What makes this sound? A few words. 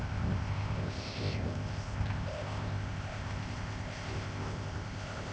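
excavator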